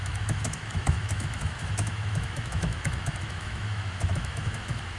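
Computer keyboard keys clicking in irregular taps, over a low steady hum.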